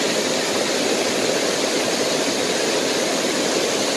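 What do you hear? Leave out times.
Shallow rocky stream rushing over stones.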